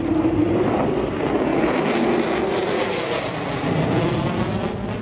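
Fighter jet engine roar from an aircraft pulling a hard turn overhead, a loud steady rushing with a wavering low rumble that dips in pitch and fades near the end as the jet moves away.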